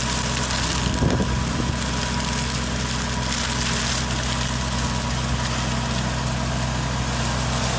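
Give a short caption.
Solis 26 compact tractor's diesel engine running steadily under load, driving a 1.25 m flail mower whose spinning rotor chops through heavy grass. The sound holds even throughout, with a few brief clicks.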